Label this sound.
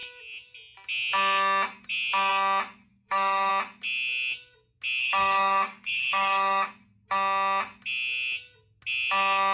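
fire alarm horn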